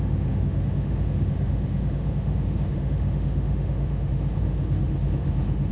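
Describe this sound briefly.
A truck being driven along the highway, heard from inside the cab. The engine runs at a steady speed under a constant low road rumble, with no change in pace.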